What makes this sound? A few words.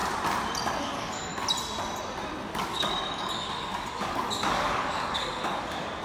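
handball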